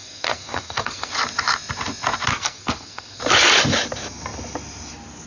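Irregular light taps and clicks close to the microphone, like fingers typing or handling something, with a short louder rustling hiss about three and a half seconds in.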